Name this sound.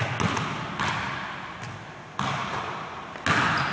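basketball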